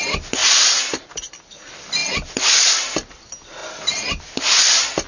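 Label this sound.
hand pump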